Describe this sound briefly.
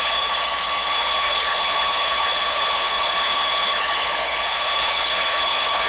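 Handheld hair dryer running steadily, blowing air across wet acrylic paint.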